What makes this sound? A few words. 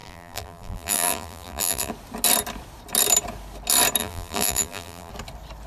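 ratchet wrench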